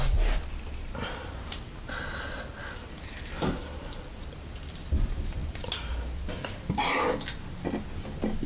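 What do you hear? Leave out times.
Kitchen food-preparation handling sounds.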